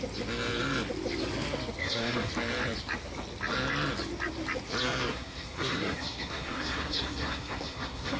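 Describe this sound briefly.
A flock of domestic ducks quacking and calling, many short calls overlapping throughout.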